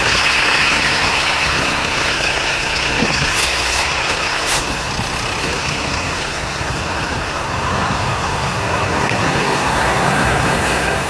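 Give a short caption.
Star/MAN 12.185 fire engine driving past.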